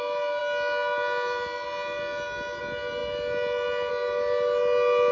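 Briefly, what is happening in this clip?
Klaxon GP8 siren starting up.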